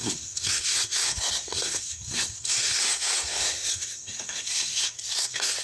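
A long metal digging bar with a flat blade stabbing and scraping into hard, dry soil, with loose earth crumbling away: irregular scraping strokes with a few dull thumps.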